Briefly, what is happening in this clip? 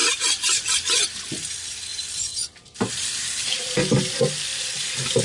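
Tap water running into a stainless steel bowl in a sink while a tuna tail is washed by hand, with knocks of the fish against the bowl.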